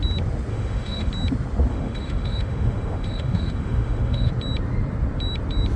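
Drone remote controller beeping in short high double beeps about once a second: the alert during the DJI Mavic Air 2's return-to-home under a strong-wind warning. Under it runs a steady low rumble.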